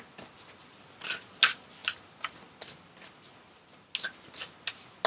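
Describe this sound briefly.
Oracle cards being shuffled and handled: faint, irregular clicks and rustles of card stock, many of them throughout.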